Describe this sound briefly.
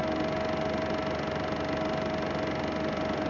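Cine film projector running: a steady mechanical whir with a constant humming tone.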